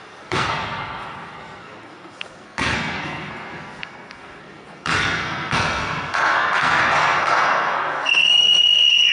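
Basketball bouncing on a gym's wooden floor, each bounce echoing through the hall: a few single bounces, then quicker dribbling. Near the end a steady high whistle-like tone holds for about two seconds and drops in pitch before it stops. A loud, even rush of noise follows it.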